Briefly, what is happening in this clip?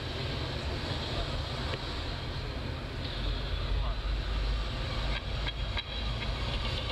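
A sludge/doom metal band playing live through a PA.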